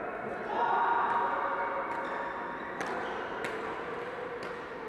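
Badminton rackets striking shuttlecocks: several sharp hits spaced about a second apart, from rallies on more than one court in a large hall, over a background of players' voices.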